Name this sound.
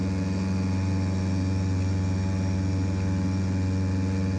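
outboard motor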